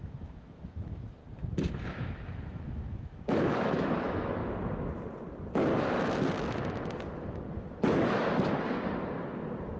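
Lesli Hot Rod firework shots bursting in the air: a soft pop about one and a half seconds in, then three loud bangs about two seconds apart, each trailing off over a couple of seconds. Wind rumbles on the microphone underneath.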